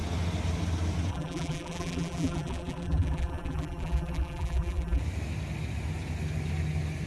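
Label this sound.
combine harvester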